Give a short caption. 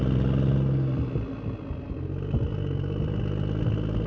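Small motor and gearbox of a homemade model tractor running steadily under load as it pulls a seeder through sand, with a high whine and some clatter.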